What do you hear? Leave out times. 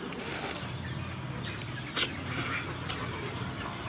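Chewing and crunching on dried fish, with a few sharp clicks.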